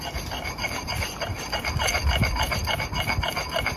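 Belgian blue whetstone honing the steel bit of a True Temper Kelly Works axe head in quick, short back-and-forth strokes, several a second, with a faint metallic ring.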